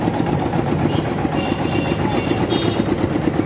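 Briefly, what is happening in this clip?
A small engine idling steadily with a rapid, even pulse.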